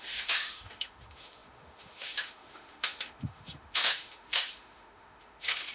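A series of irregular sharp knocks and clacks, about eight over several seconds.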